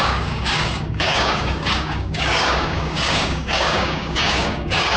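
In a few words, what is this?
concrete screed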